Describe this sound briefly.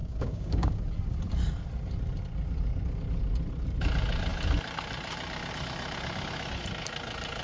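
Mahindra Bolero SUV driving along a dirt track, heard from inside the cabin: engine and road rumble.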